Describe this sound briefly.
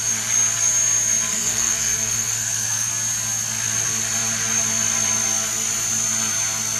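Radio-controlled model helicopter hovering, a steady high-pitched motor whine over the hum of its rotor blades.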